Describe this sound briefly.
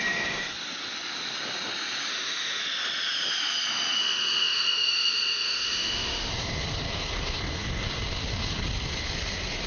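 F-16 fighter jet engines running at taxi power: a high, steady whine over a low rumble, the pitch sliding a little.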